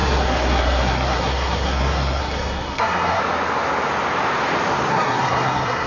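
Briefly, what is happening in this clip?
An Oshkosh military tanker truck's diesel engine runs loud as the truck pulls away, its pitch shifting in steps.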